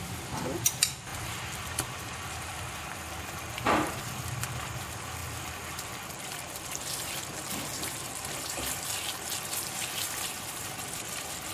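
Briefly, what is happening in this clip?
Red curry paste frying in boiling coconut milk in a pan as it is stirred with a spoon: a steady bubbling sizzle.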